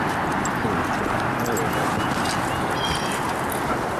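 Small clicks and knocks of a hooked crappie being unhooked by hand, one sharper knock a little after two seconds, over a steady hiss.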